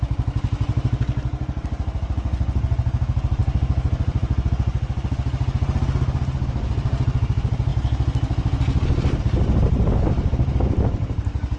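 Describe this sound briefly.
Motorcycle engine running steadily while riding at low speed, with a dense low rumble.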